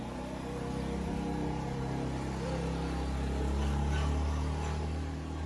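A vehicle's motor running steadily, growing louder up to about three and a half seconds in, then easing off.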